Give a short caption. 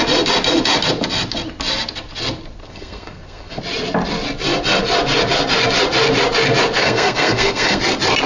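Japanese pull saw cutting across a wooden boat rail by hand, quick back-and-forth strokes in three runs broken by short pauses, trimming the rail end to length.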